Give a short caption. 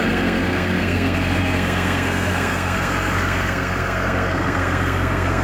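Diesel engine of a Zega D335 drill rig running steadily.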